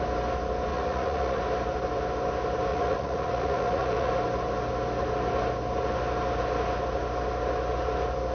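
Steady hum and hiss inside the cabin of a car idling while stopped, with a constant mid-pitched drone and no sudden sounds.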